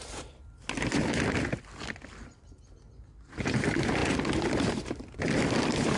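Black plastic sheeting over a compost bin crinkling and rustling as it is handled, in three stretches with short pauses between them.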